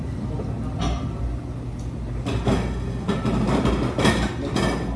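Close-up eating sounds: a sip from a spoon, then a run of crackly chewing and mouth noises from about halfway through, over a steady low room hum.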